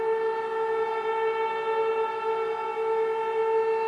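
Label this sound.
siren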